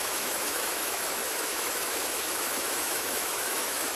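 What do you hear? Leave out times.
Water flowing steadily, a constant, even rush of sound with no breaks or changes.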